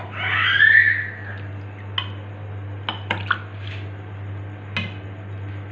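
Metal utensils scraping and clinking against a cooking pot: one loud scrape about half a second in, then a few sharp clinks.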